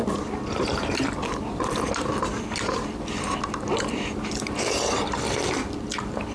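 Close-up eating sounds: chewing with wet mouth smacks and many small clicks, and a longer slurp of soup from a spoon about five seconds in.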